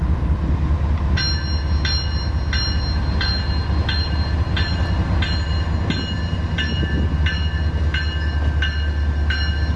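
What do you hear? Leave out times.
A BNSF freight train approaching and passing, its two diesel locomotives running with a deep steady drone.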